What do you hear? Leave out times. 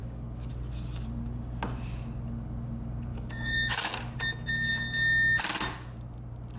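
Small cordless electric screwdriver driving small screws into a steering wheel's button trim, running in several short bursts with a thin high whine.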